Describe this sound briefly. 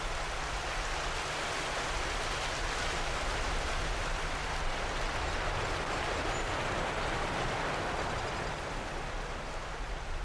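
Sea surf washing over a rocky shore.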